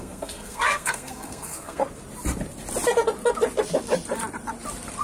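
Game chickens clucking: a short call about half a second in, then a quick run of clucks from about two and a half seconds in.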